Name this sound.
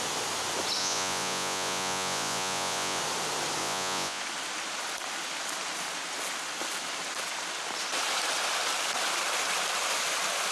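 stream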